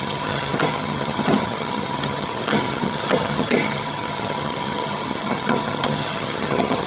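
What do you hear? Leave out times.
Irregular sharp taps and clicks of a hand tool against the sign panel as painter's tape is worked and trimmed along its edge.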